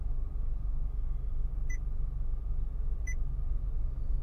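Short touch-feedback beeps from a Xenos Android car head unit as its touchscreen is tapped, two or three about a second and a half apart, over the steady low rumble of the car's cabin.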